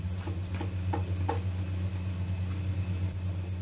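Silicone spatula stirring a thick, simmering mixture of milk and cracked wheat in a kadhai, with a few short scrapes against the pan in the first second and a half. A steady low hum runs underneath.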